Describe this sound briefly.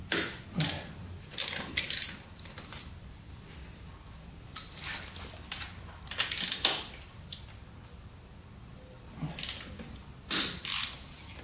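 A ratchet and socket clicking, with metal tools and loose nuts clinking, as the cylinder head nuts come off the studs of a 1996 Suzuki RM125's two-stroke engine.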